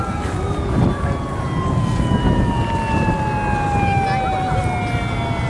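An emergency-vehicle siren's long wail, its pitch holding briefly and then falling slowly and steadily, over a steady low rumble.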